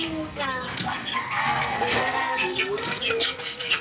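Several chickens clucking and calling at once, with many short, sharp high chirps mixed among the lower clucks.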